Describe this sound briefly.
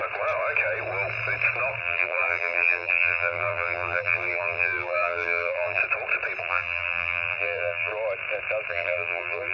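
Single-sideband amateur radio voice heard through a Yaesu portable HF transceiver's speaker on the 40-metre band. Speech runs on without break over steady band hiss, with the narrow, thin tone of SSB audio.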